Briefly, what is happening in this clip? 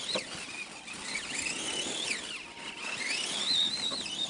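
Radio-controlled truck's motor and gears whining in bursts as it drives and spins its tyres through snow, the pitch rising and falling with the throttle.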